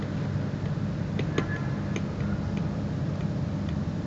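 Light, irregular ticks of a stylus tapping on a pen tablet while handwriting, over a faint steady low hum.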